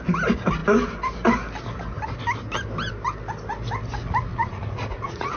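Young Rottweiler puppies whimpering in a string of short, high squeaks that rise in pitch, about three a second. Two sharp knocks come about a second in.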